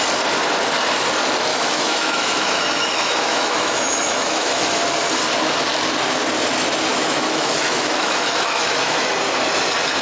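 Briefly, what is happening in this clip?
Steady, even rushing noise of construction-site machinery, with no clear engine beat.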